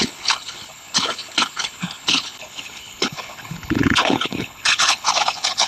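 Small shovel digging into wet riverbank clay, striking it in irregular sharp chops and scrapes. About three and a half seconds in, a shovelful of mud is dumped into a wire sieve set in a plastic gold pan, followed by more quick strikes.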